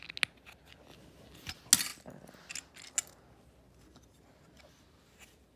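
A few sharp clicks and clatters of hard plastic LEGO pieces being handled, grouped in the first three seconds, with the loudest about two seconds in.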